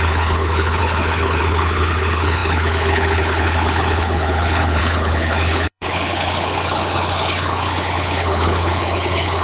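Heavy diesel earthmoving machinery running steadily with a strong low drone. The sound cuts out for an instant about five and a half seconds in, then resumes a little quieter.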